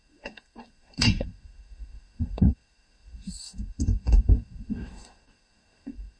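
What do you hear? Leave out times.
Scattered clicks and knocks of a Stihl MS 271 chainsaw being reassembled by hand: the new spark plug fitted and the plug boot and air filter put back on.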